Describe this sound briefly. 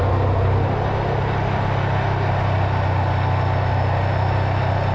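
Can-Am Renegade ATV's V-twin engine running at a steady riding speed, with the tyres rolling over a gravel road.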